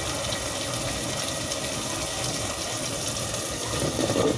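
Onion-tomato masala frying in oil in a steel pan, a steady sizzle, fried to the stage where the oil has separated. About three and a half seconds in, cut potato pieces tip into the pan with a few soft knocks and rustles.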